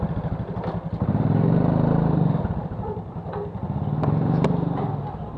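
Small motorcycle with a sidecar vendor cart, its engine running and revving as it pulls away and rides off. A couple of sharp clacks come past the middle.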